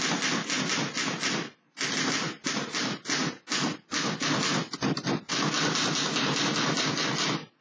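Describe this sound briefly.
Fully restored 1913 Underwood Standard No. 5 manual typewriter being typed on: rapid runs of typebar strikes broken by short gaps.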